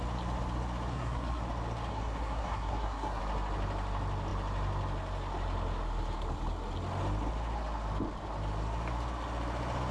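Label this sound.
diesel engine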